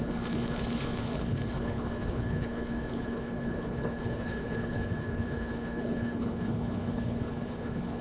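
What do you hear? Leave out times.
Steady hum of running machinery with a faint high whine.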